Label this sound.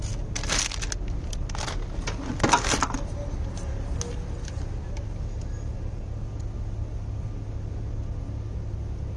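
plastic bag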